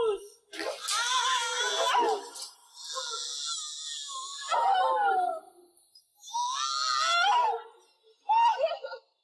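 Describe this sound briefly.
A woman screaming and wailing in labour pains, in a series of long cries, some with a shaking pitch, broken by short pauses.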